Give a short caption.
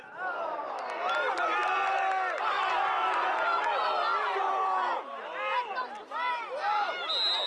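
Sideline crowd at a lacrosse game.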